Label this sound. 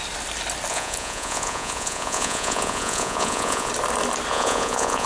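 pouring liquid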